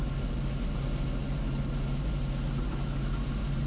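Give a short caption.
Bizon Z058 Rekord combine harvester running steadily under load, its diesel engine and threshing machinery droning together.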